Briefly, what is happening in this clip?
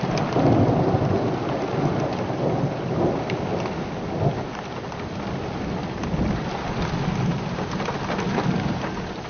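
Thunderstorm: steady rain with rolling thunder.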